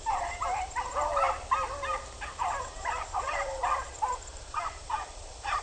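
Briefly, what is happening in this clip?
A pack of beagles baying as they run a rabbit's track. A few single calls come first.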